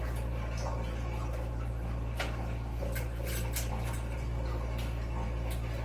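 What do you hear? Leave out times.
Cloth wiping a bathroom mirror, with scattered light clinks and taps at irregular moments, over a steady low hum.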